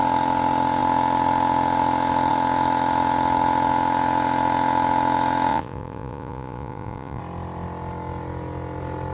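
Ryobi air compressor running loudly and steadily. About five and a half seconds in, it cuts to the same compressor closed inside an acoustic enclosure: much quieter and muffled, with most of the high end gone.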